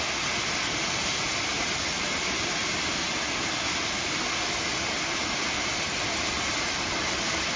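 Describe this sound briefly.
Fountain fireworks on a festival fireworks tower spraying sparks with a loud, steady rushing hiss.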